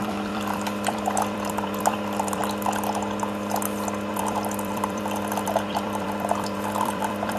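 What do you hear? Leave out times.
Keurig K-Duo single-serve brewer dispensing coffee into a ceramic mug: the machine hums steadily while the stream splashes into the cup.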